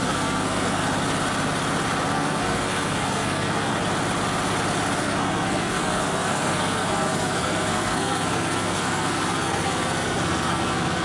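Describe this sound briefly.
18 HP diesel engine driving a multi-blade plastic grinder, running steadily at an even speed and level.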